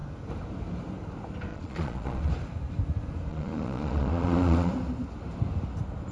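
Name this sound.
garbage truck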